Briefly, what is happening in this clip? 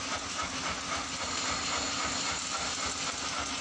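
Motor-driven grinding wheel running steadily, with a continuous grinding hiss over a constant motor hum as metal is held against the wheel.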